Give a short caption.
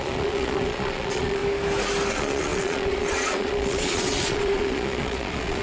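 Pencil scratching along a wooden straightedge on a fibre cement board, marking a line.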